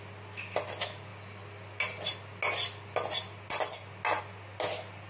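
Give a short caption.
Metal spatula scraping and clinking against a wok and a stainless steel bowl as the cooked food is served out.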